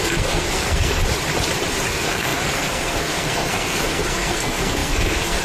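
Steady rushing of a river, with a few faint ticks from a machete working a green bamboo tube.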